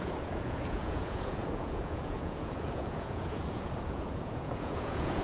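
Ocean surf washing against jetty rocks as a steady rushing wash, with wind buffeting the microphone.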